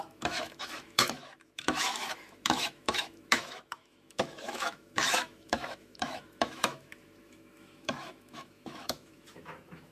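A spoon scraping and stirring thick homemade barbecue sauce in a baking tin, in repeated rasping strokes. The strokes come one or two a second, then thin out and grow softer about six and a half seconds in.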